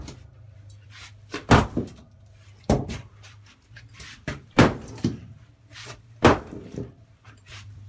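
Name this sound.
sledgehammer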